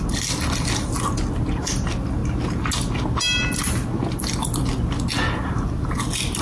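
A person biting into and chewing a crispy rice paper egg wrap, with faint crunching throughout. A brief high squeak comes about three seconds in.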